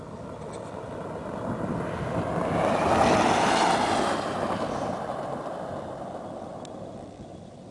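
An SUV driving past on a dirt track: engine and tyre noise grow louder as it approaches, peak about three seconds in as it passes close, then fade as it drives away, the pitch dropping as it goes by.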